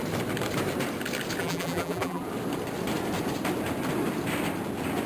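Suitcase wheels and footsteps of a crowd of passengers clattering down a ferry gangway ramp: a steady, dense run of clicks and rattles.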